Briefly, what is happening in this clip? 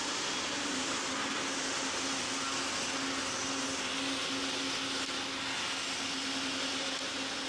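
Steady whirring hum of running workshop machinery with a constant low tone.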